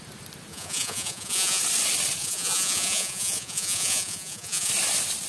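Rustling and scraping as mushrooms are dropped into a woven plastic-strip basket and the basket is handled, in several short bursts, the loudest about one and a half seconds in.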